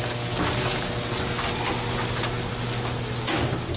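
Steady low hum of a hotel elevator car in motion, with a short knock about three and a half seconds in.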